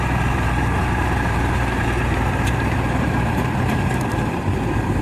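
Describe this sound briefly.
Small engine of a rice-hauling cart running steadily with an even low hum.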